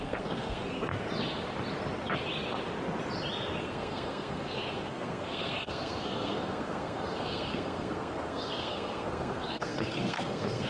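Outdoor ambience: a steady rushing hiss with a bird repeating short high calls, and a quick run of sharp footfalls or knocks in the last few seconds.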